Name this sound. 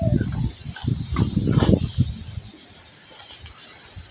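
rooster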